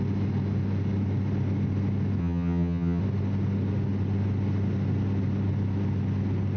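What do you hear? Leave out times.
Cabin sound of an ATR 42-600's Pratt & Whitney PW127 turboprops in flight: a steady, loud low propeller drone with a deep hum.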